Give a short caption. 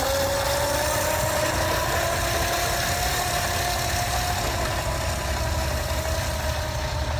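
Razor E325 electric scooter's chain-drive motor whining as it pulls away from a standstill.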